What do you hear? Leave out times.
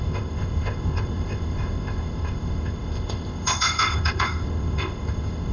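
Light metallic clicking of steel nuts and a wrench being worked on the threaded rod of a homemade cylinder-sleeve puller.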